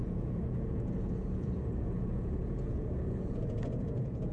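Steady low drone of a sportfishing boat's engine running, mixed with wind and water noise on the open ocean.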